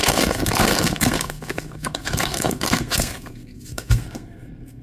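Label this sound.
card pack wrapper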